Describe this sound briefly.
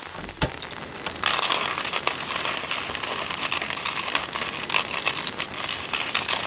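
Steady rain pattering on a tarp overhead, with a few knocks and clicks as camp cooking gear is handled.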